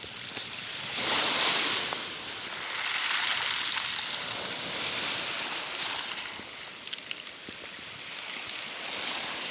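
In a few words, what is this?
ocean waves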